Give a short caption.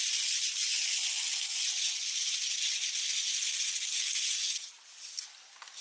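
Small clicks and knocks of camp cooking gear and food being handled and set down on a folding aluminium table.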